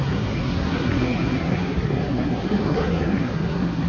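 Steady road traffic noise from motorbikes and cars, mostly a low rumble, heard from a moving bicycle.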